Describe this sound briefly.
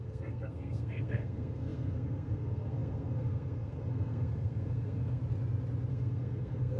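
Steady low drone of engine and tyre noise heard inside the cab of a vehicle cruising on a freeway.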